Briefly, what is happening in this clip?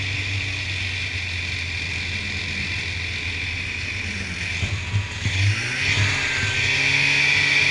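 Snowmobile engine running steadily under the rider as the sled travels along the trail, with a high whine over the engine hum.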